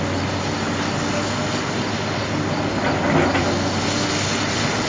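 Link-Belt 210 excavator's diesel engine running steadily while its arm works the demolition rubble, with clattering and crunching of broken wood and debris that swells about three seconds in, over a hiss of water spray laid on to keep the dust down.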